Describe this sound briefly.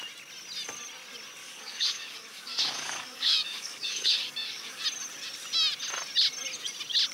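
A flock of zebra finches calling, a dense, many-voiced peeping of short calls, with now and then a brief flutter of wings.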